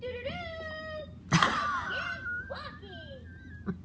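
Small Corgi/Chihuahua mix dog whining in high, gliding cries. A short sharp yip about one and a half seconds in is the loudest moment, followed by more drawn-out whines.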